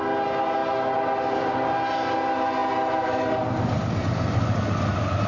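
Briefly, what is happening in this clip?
A diesel freight locomotive's multi-note horn blows for the grade crossing.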